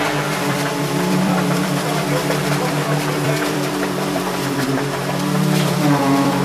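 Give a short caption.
Heavy diesel engines of construction machinery running steadily, the engine note shifting a little in pitch now and then, with a few brief sharp knocks.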